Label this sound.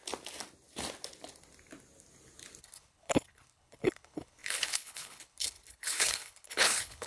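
footsteps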